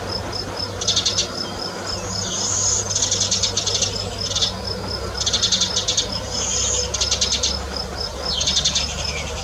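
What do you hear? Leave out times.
Insects stridulating in the grass: one keeps up a steady, fast-ticking high trill.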